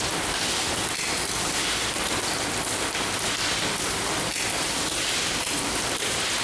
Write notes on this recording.
Rain field recording made in the morning during the COVID-19 lockdown. Recorded using a Zoom H2. Raw field recording, no edition.